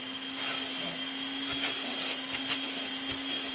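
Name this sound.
vacuum cleaner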